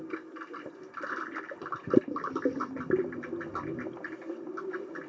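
Scuba divers' exhaled air bubbling and gurgling underwater in a swimming pool, heard through an underwater camera housing as a run of irregular short bubbly bursts.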